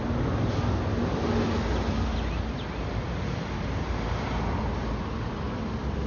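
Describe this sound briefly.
Steady low rumble of road traffic, mixed with wind on the microphone.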